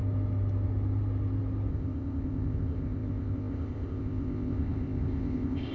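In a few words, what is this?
diesel engine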